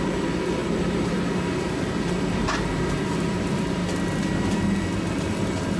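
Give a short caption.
3D lens and hologram film embossing machine running: a steady mechanical hum with a few constant tones from its motors and turning rollers as PET film feeds through.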